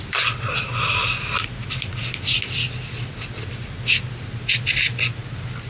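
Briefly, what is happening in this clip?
Handling noise from an FX Wildcat MKIII air rifle as its air tube is unscrewed from the action: light rubbing and scattered clicks.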